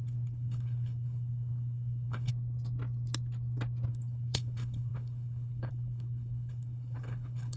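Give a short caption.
Small LEGO pieces clicking and clattering on a tabletop as they are picked through and pressed together, in many short sharp ticks.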